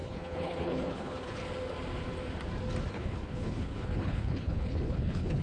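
Wind rumbling on the microphone, a steady low noise, with a faint hum that fades out a little over halfway through.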